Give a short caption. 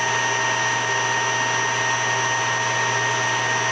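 Metal lathe switched on: a click.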